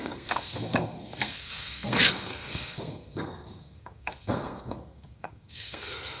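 Scattered light clicks and knocks of a bevel gear in an MTZ tractor transmission being rocked and handled by hand on its shaft, checking its bearings for play. The loudest knock comes about two seconds in.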